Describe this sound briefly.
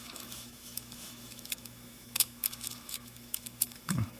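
Light, scattered metal clicks and taps of a screwdriver working a small screw into a wire terminal post inside a hair clipper's switch housing.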